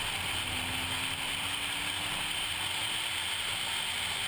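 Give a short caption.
2014 Ford Focus ST at speed on a rain-soaked track: a loud, steady wash of tyre spray, rain and wind over its 2.0-litre turbocharged four-cylinder, whose faint pitch rises again and again as it accelerates.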